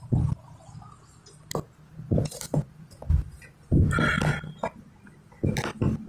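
Scattered light clicks and clinks, with a short cluster of them about two-thirds of the way through: multimeter test probes and their leads being handled against the TV's metal chassis and mainboard.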